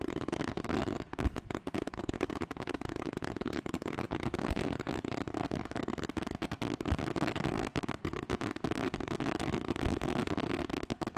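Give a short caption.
Daytime fireworks going off in a dense, unbroken barrage of rapid bangs and crackling, with no pause.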